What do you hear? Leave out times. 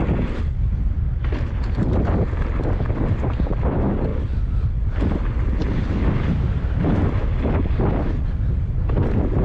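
Wind buffeting the microphone of a mountain bike's action camera, over the crunch and rattle of knobby tyres rolling fast over a loose gravel trail. The rumble is steady and loud, with constant uneven rattling on top.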